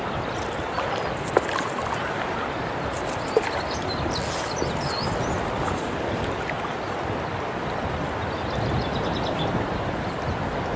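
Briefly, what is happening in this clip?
Stream water running steadily over stones, an even rush with a few sharp clicks scattered through it.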